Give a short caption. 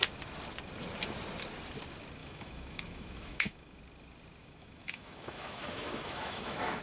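A blue disposable lighter being struck to light the methylated-spirits wick of a model steam engine's burner: scattered sharp clicks.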